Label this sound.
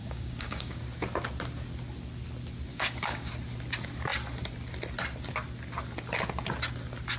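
cardboard box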